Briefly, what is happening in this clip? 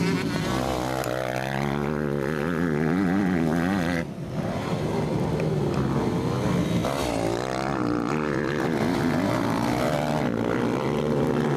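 Motocross dirt bikes racing, their engines revving up and down through the gears as they go by, several at once.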